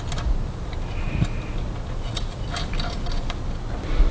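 Light metallic clicks and clinks of small parts being handled while the oil pump is fitted to a Harley-Davidson WLC engine crankcase, scattered irregularly, with a faint brief squeak twice.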